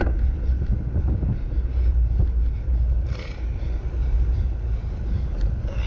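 Heavy wind noise on a handlebar-mounted GoPro as a mountain bike is raced along the beach, with a few sharp clicks and rattles from the bike.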